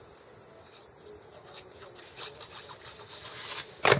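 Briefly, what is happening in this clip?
Hands working paper pieces and a glue pen on a craft table.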